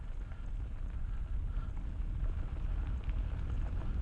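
Wind buffeting the microphone of a moving mountain bike rider in a heavy steady low rumble, with a few faint scattered rattles.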